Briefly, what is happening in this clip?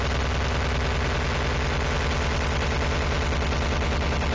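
Deliberately distorted, bass-boosted 'earrape' audio played at full volume and clipping, a dense rapid rattle over a heavy steady bass drone.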